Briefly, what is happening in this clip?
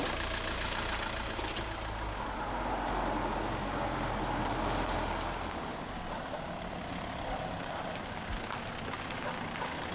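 A car engine running and growing steadily louder.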